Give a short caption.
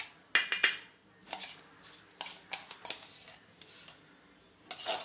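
A spoon scooping curd out of a plastic tub into a steel bowl of chicken: a string of sharp clicks, knocks and scrapes.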